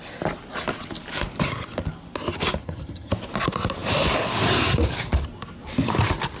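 Cardboard packaging being handled: irregular rustles, scrapes and taps as a printed sleeve and box are moved, with a longer scraping slide around four seconds in and a sharp knock about five seconds in.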